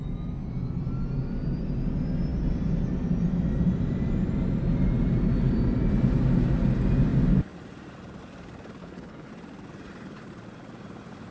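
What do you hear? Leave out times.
Airbus EC130 helicopter's Safran turboshaft engine starting.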